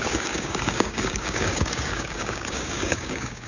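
Packing paper rustling and crinkling continuously as a wrapped item is pulled out of a box and unwrapped by hand.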